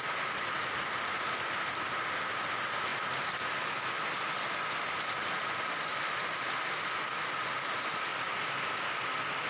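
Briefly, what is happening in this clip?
Heavy rain pouring down steadily, an even rushing hiss with a faint steady high tone running through it.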